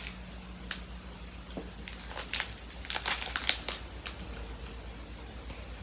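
Small plastic candy packet crinkling as fingers pick a candy out of it and put it down: a handful of short, sharp crinkles, most of them between about one and a half and three and a half seconds in.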